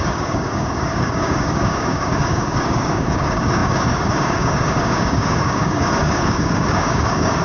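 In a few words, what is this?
motorcycle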